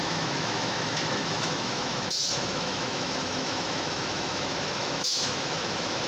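Small bottle filling machine running with a steady mechanical hum, broken twice by a short, sharp hiss about three seconds apart, one for each bottle filled at the nozzle.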